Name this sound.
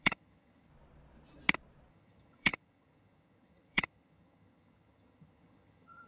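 computer mouse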